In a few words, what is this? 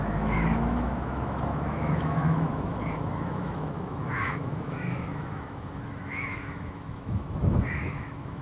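crow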